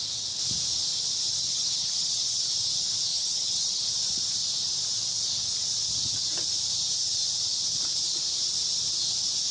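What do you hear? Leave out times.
Chorus of crickets, a dense, steady high-pitched shrill that never breaks.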